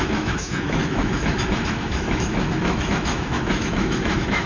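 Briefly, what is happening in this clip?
Freight train of loaded, tarpaulin-covered open wagons passing close by: a steady rolling rumble with the rhythmic clickety-clack of wheels over rail joints.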